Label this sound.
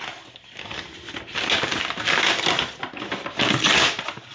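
paper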